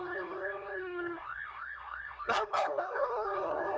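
German shepherd howling along to a siren that rises and falls about four times a second. The howl breaks off about one and a half seconds in and starts again about three seconds in. Between them come two sharp knocks, the loudest sounds.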